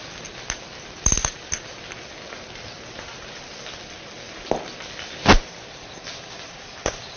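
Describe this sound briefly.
About half a dozen sharp clinks and knocks of kitchen utensils and containers.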